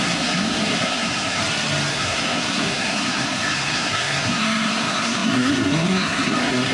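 Large stadium crowd of spectators at a biathlon range, a steady roar of cheering with some held tones in it, growing a little louder with wavering voices about five seconds in.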